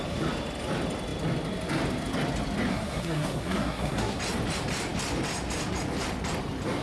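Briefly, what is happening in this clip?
Steam-hauled heritage passenger train pulling out of a station, heard from an open carriage window: a steady rolling rumble.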